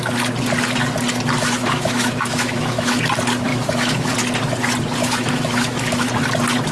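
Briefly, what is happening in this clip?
Magic Chef 20-pound top-load washer agitating a load in its rinse cycle: water sloshing and churning around the agitator over a steady motor hum.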